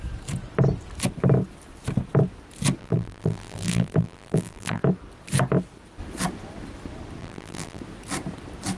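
Chef's knife chopping fresh green herbs on a thick round wooden cutting board: sharp, irregular knocks of the blade hitting the wood, about two to three a second, turning fainter and sparser for the last few seconds.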